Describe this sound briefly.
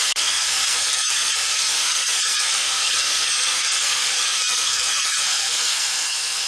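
Angle grinder with a cutting disc running and cutting through stainless-braided nylon fuel hose clamped in a vise.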